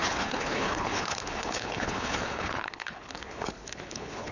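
Close handling noise: paper and a cardboard box rustling and crackling against the microphone, with many quick clicks and taps and a louder rustle near the middle.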